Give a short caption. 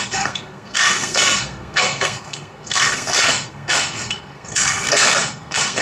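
Motorcycle front fork damper rod, from Triumph Daytona 955i forks, pumped up and down by hand inside the fork tube to work fresh fork oil through the damper.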